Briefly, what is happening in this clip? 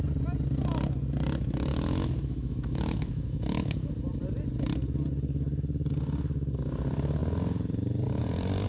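Quad (ATV) engines running.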